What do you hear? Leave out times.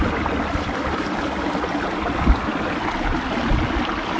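Small rocky creek rushing and babbling over stones, a steady water noise, with a couple of faint light knocks.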